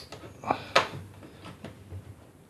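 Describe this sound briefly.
Rubber door gasket (door boot) of a front-loading washing machine being pulled and worked loose from the opening by hand.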